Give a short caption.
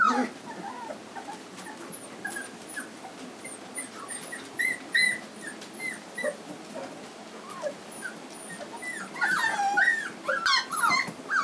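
Three-week-old Standard Poodle puppies whimpering and squeaking in short, high calls that come in bunches.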